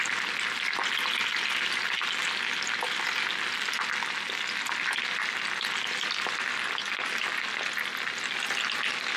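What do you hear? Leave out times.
Sliced potatoes sizzling in oil in a cast-iron skillet and a nonstick pan: a steady sizzle dotted with many small crackles and pops.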